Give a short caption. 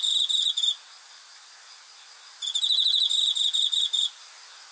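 A field cricket chirping.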